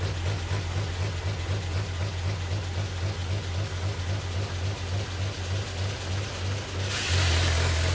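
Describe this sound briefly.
Straight-piped Farmall Super M four-cylinder tractor engine running the sawmill, loud and steady.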